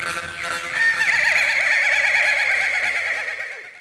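A woman singing a long held high note into a microphone with a fast, wide wavering, over instrumental accompaniment; the note comes in about a second in and fades out near the end.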